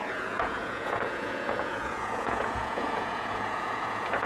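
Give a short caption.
Bernzomatic propane torch on a 1-pound propane cylinder burning with a steady hiss as it scorches small wooden pieces.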